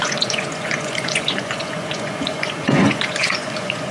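Thick creamy sauce poured over wide flat udon noodles in a ceramic bowl, then chopsticks mixing it in, giving wet drips and squelches with light clicks against the bowl. The loudest clatter comes about three seconds in, and a sharp click comes near the end.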